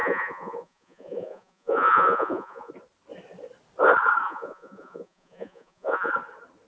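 A person breathing hard through a deep forward-fold hamstring stretch: four loud exhales about two seconds apart, each strongest at its start and fading over about a second.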